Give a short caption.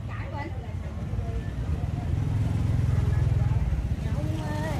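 Street-market bustle.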